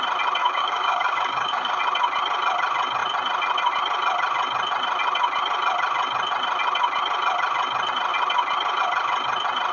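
Small electric motor of a homemade toy tractor running steadily as it drives along, a continuous even whir with no change in speed.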